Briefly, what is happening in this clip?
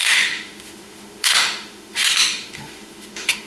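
Glock 19 Gen 4 polymer-framed pistol being reassembled: its slide is fitted back onto the frame and worked by hand, giving a series of sharp metal-on-polymer clicks and clacks, about half a dozen.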